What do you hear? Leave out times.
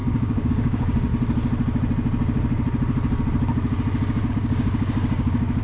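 Small boat's engine running steadily under way, an even, fast low pulse, with water splashing against the hull.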